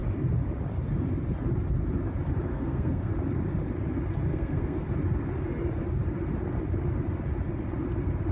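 Steady low rumble of a car being driven, heard from inside the cabin: engine and tyre-on-road noise.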